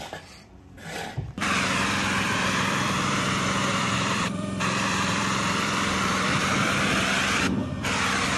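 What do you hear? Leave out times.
Spray wand blasting black waterproofing coating onto a concrete-block foundation wall.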